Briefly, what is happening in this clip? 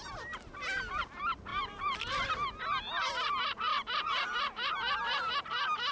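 Gulls calling.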